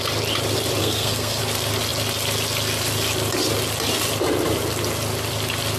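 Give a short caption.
Balado sauce sizzling in an aluminium wok while a metal spatula stirs it, with sharp clinks and scrapes of metal on the pan now and then over a steady frying hiss.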